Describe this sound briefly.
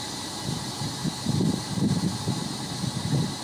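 Steady hiss of air from the trailer's air ride suspension system, slowly easing off, over a truck engine idling.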